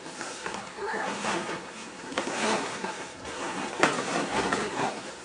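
A large cloth drawstring bag rustling and being handled as small children pull at it and reach inside, with a few sharp knocks and rustles and a brief soft child's voice about a second in.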